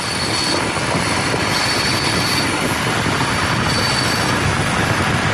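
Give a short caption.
Metal lathe turning a truck engine piston, its tool bit cutting the piston-ring grooves: a steady machining noise with a thin high squeal that comes and goes.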